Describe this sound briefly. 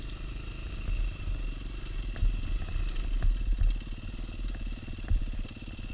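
Enduro dirt bike's engine running under the rider over a rough trail, its pitch rising and falling now and then, with a steady high whine. Wind rumble and frequent knocks from the bumps come through the on-bike microphone.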